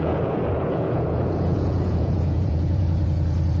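Piston aircraft engine droning steadily with a strong low hum, rougher and noisier in the first half, smoothing out toward the end.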